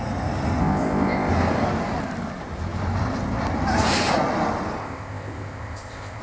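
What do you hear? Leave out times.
Semi truck's diesel engine running at low speed as the tractor-trailer backs up, its rumble swelling and easing.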